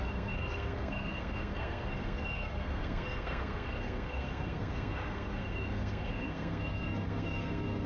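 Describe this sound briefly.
A vehicle's reversing alarm beeping in an even, repeating rhythm over a steady low engine rumble.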